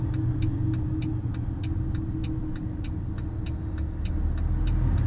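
Turn-signal indicator ticking evenly about three times a second inside the cab of a Volvo FM 340 truck, over the steady low drone of its diesel engine.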